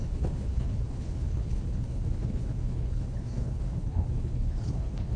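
A steady low rumble, with a few short, high, falling bird chirps and some faint clicks scattered through it.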